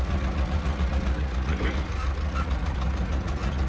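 Tractor diesel engine working in the field, heard from inside the cab: a steady, low, pulsing rumble.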